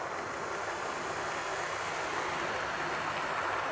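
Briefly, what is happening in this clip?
KATO model train, an EF65 electric locomotive hauling 14 series passenger cars, running along the track.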